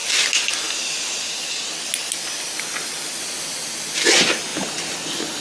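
Mostly quiet, with a few small sharp clicks of handling noise, two of them close together about two seconds in, and a short hiss a little after four seconds.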